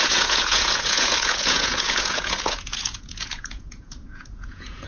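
Packaging crinkling as an item is unwrapped: close, dense crinkling for the first couple of seconds, then thinning to a few scattered crinkles and small clicks.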